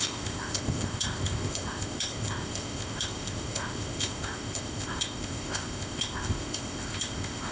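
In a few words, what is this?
clock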